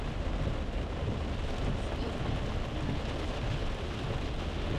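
Heavy rain falling on a car's roof and windshield, heard from inside the moving car, over a steady low rumble of the car on the wet road.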